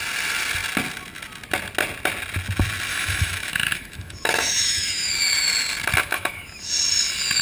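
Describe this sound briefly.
Aerial fireworks going off: sharp bangs of shells bursting, some in quick crackling clusters, with stretches of hissing noise between them.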